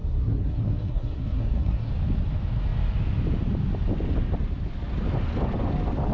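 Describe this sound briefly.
Wind buffeting the microphone: a steady low rumble with irregular gusts.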